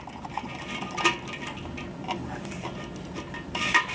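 Light clicks and rattles of the antenna's metal mounting bracket and hood being handled as the rubber gasket is fitted onto the hood, with a quick run of clicks near the end.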